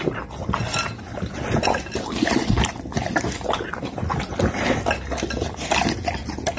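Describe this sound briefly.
Bullmastiff eating chicken out of a glass bowl: quick, irregular chewing, smacking and slurping.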